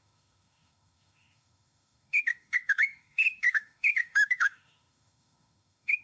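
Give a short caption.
Yellow-vented bulbul (trucukan) singing.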